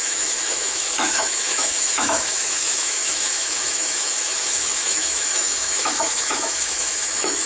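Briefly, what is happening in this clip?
Ground beef and melting butter frying in a non-stick pan with a faint, steady sizzle, while a wooden spoon stirs it with irregular scrapes and taps against the pan. This is the mince being browned for a stuffed-meatball filling.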